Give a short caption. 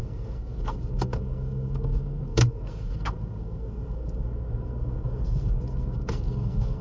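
Cabin noise of a Škoda Karoq 2.0 TDI four-cylinder diesel SUV on the road, gently gaining speed from about 70 to 80 km/h: a steady low rumble of engine and tyres.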